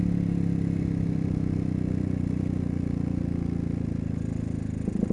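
Bored-up Suzuki Satria FU 150 cc single-cylinder four-stroke engine running as the motorcycle is ridden along. The engine note sinks slowly on a light throttle, then picks up again near the end.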